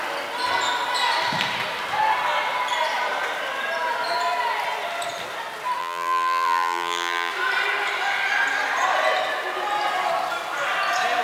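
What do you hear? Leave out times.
Basketball bounced on a hardwood gym floor during play, with overlapping voices of players and spectators in the large gymnasium.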